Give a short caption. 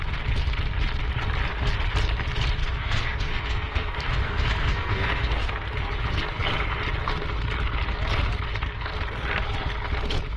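Wind rumbling on the microphone of a camera carried along a trail.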